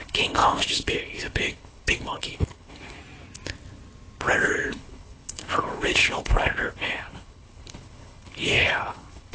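A man whispering close to the microphone in short phrases with pauses between them, with a few faint clicks and a soft low bump near the middle.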